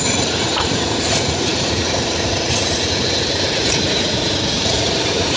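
Two short clicks, right at the start and just under a second in, from a rubber turbocharger intake hose being pushed back onto its fitting by gloved hands, over a steady background hum.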